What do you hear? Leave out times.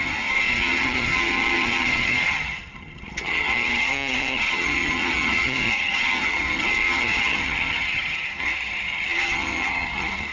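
Motocross bike's engine heard from a camera on the bike itself, revving up and falling back again and again as it rides the dirt track.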